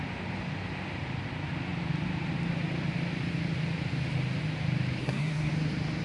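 Steady low engine drone that grows louder about one and a half seconds in, with two sharp clicks near the end.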